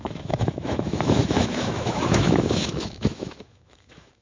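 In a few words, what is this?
handling noise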